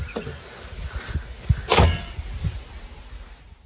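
One loud, sharp bang about two seconds in, over a low, uneven rumble.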